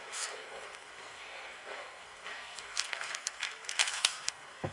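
Paper pages rustling and crackling near a microphone in short spells, as Bible pages are leafed through to find a passage.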